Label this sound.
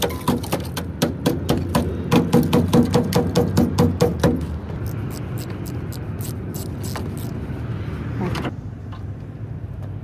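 chisel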